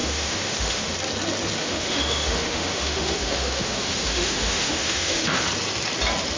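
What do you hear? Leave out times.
Food frying in a hot pan on an induction hob: a steady sizzle, with a few short knocks of the pan and utensils.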